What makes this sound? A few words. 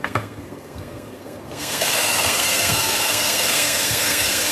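cordless drill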